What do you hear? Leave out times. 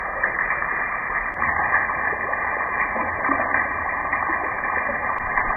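Shower water spraying and running across a marble mosaic shower floor.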